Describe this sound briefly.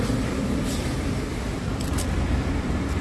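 Diesel engine of a Scania P tipper truck idling steadily, a continuous low rumble.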